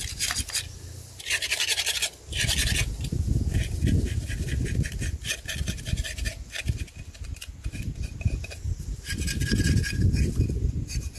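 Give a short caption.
Repeated hand scraping and rubbing on the rusted metal parts of a submersible well pump, in several runs of quick strokes with short pauses between them.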